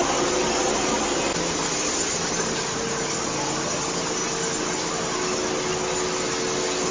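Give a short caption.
A large custom-built bandsaw sawmill making its opening cut into a huge maple log: the blade runs through the wood with a steady hiss over the mill's running drone.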